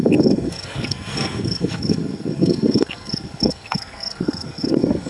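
Footsteps rustling through dry grass and brush, with an insect chirping steadily, about three chirps a second. Near the end a falling whine with several pitches starts.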